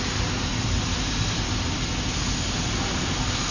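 Steady factory background noise: an even hiss over a low rumble, with no distinct knocks or clicks.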